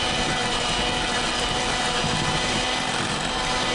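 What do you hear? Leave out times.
Electric hand mixer running at one steady speed, its beaters churning drained crushed pineapple in a bowl, with a constant motor whine.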